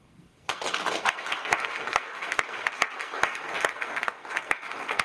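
Audience applauding, breaking out suddenly about half a second in: a dense patter of many hands clapping, with single sharper claps standing out.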